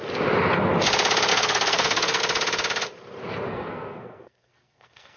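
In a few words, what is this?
machine gun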